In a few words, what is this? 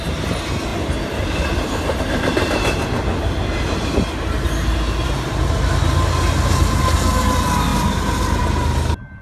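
freight train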